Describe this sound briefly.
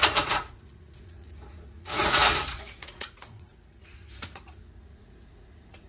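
Cordless impact wrench running in several short bursts on the rear driveshaft bolts.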